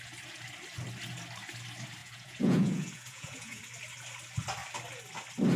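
Water pouring and swirling over the rim into a home-made bucket pond skimmer, a steady rushing trickle with a low steady hum underneath. Two louder low gurgles break in, about three seconds apart.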